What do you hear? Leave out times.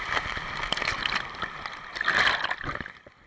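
Water rushing and splashing right against a body-worn action camera as a rider slides down a water slide.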